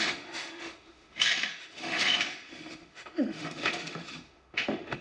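Metal tools and parts clattering and scraping in several separate bursts, a few of them loud.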